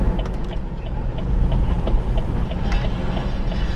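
Car cabin noise: steady engine and tyre rumble, with the indicator relay clicking evenly about three times a second.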